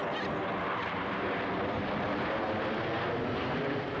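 Loud, steady jet noise from Blue Angels F/A-18 jets flying in formation overhead. Near the end it breaks off abruptly into a duller jet sound.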